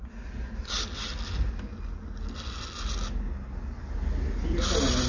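Aerosol can of PCB cleaner spraying through its straw nozzle in short hissing bursts, about half a second in and again about two and a half seconds in, then a longer, louder burst near the end. The cleaner is soaking the strong adhesive under a phone battery to loosen it.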